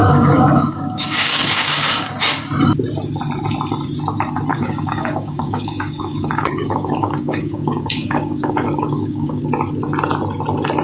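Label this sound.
boiling water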